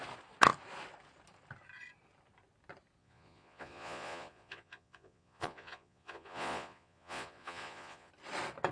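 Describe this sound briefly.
Irregular sharp metal clicks and clinks with bits of rustling, from hand tools and parts being handled during A/C compressor clutch work.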